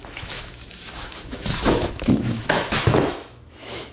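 Torn corrugated cardboard of a gaylord box being cut with a knife and pulled away: irregular scraping and rustling with a few dull thunks, busiest in the middle.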